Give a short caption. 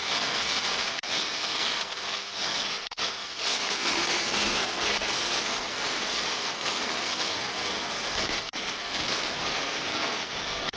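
A steady, dense rushing hiss like heavy rain, starting abruptly.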